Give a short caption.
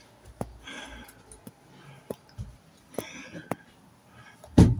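Handling noise of someone climbing stairs and going up into a loft: scattered knocks and clicks.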